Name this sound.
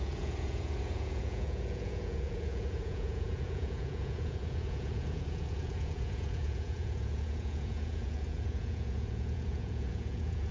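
car engine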